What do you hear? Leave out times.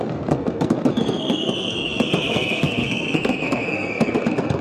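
Fireworks display: a rapid run of sharp bangs and crackles from bursting shells.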